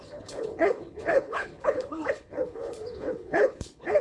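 Dogs barking and yipping in quick succession: about a dozen short, high calls, two or three a second, with a sharp click near the end.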